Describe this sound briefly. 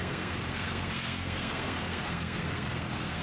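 Steady outdoor wind noise, rushing through the trees and on the microphone.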